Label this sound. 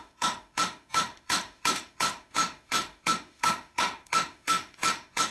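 hammer on anvil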